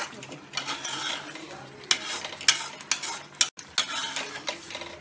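A black plastic slotted spoon scrapes and stirs thick masala paste in a non-stick pot in irregular strokes. The paste is being fried in oil until the oil separates.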